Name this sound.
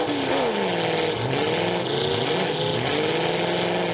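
car engine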